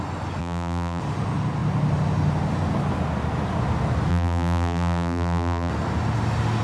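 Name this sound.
diesel locomotive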